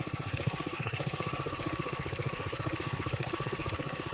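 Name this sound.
mini bike engine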